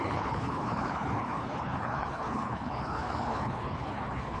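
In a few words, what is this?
engine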